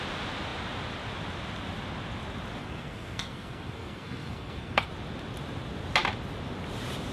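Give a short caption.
A steady hiss of outdoor noise, with three short, sharp clicks or knocks on top.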